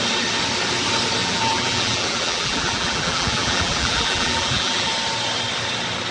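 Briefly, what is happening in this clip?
Circular knitting machine running at speed: a steady mechanical whir with a faint hum.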